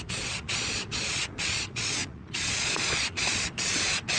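Aerosol spray paint can spraying in short repeated bursts, about two a second, each a hiss broken by a brief gap, with a slightly longer pause about halfway through.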